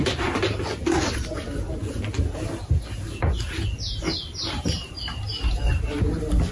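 Light knocks and taps as things on a shelf are handled and wiped with a cloth, the loudest about half a second in. Around the middle a bird chirps a quick run of about six short, falling notes.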